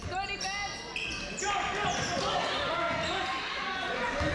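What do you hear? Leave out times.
A basketball bouncing repeatedly on a hardwood gym floor during play, with players' and spectators' voices calling out across the gym.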